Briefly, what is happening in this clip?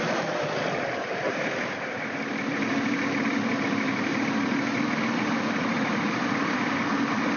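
An off-road 4x4's engine running and working at low speed.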